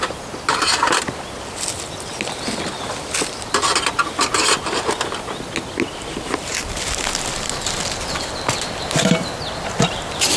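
Irregular clicks, knocks and rustles of camping gear being handled and packed by hand, with dry fallen leaves rustling underneath.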